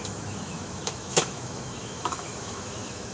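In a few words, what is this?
honeybees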